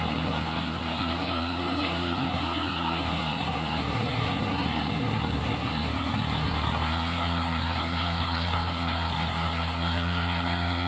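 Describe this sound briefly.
Indo Farm 3048 tractor's diesel engine running steadily under load as it drags an implement through flooded paddy mud.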